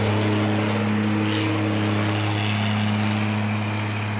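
MAN race truck's diesel engine held at steady high revs while it spins donuts, its rear tyres spinning and smoking on the tarmac. The engine note stays at one pitch, with a rush of tyre noise over it.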